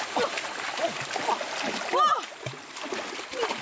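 Water splashing in a shallow rocky stream as people kick and slap at it with bare feet and hands, chasing fish by hand. A person gives a short rising-and-falling cry about two seconds in.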